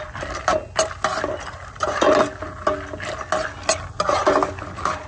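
A spoon stirring and scraping peanuts as they toast in hot oil in a frying pan, with irregular scraping strokes about twice a second over a light sizzle.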